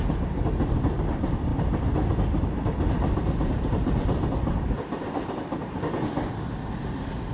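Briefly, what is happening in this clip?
Long goods train of loaded covered freight wagons rolling past at speed: a steady rumble and rattle of steel wheels running on the rails.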